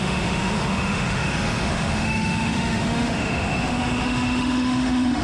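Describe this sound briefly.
IAME KA100 single-speed 100cc two-stroke kart engine at full throttle out of a corner and down the straight, its pitch climbing steadily.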